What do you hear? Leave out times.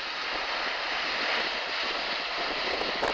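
Boeing 747-400 freighter's four jet engines on final approach.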